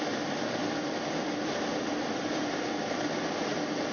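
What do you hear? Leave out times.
Large CNC router machine running with a steady mechanical drone and a constant hum.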